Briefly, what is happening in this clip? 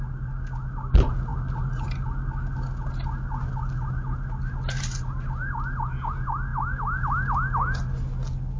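An emergency vehicle's siren warbling rapidly up and down.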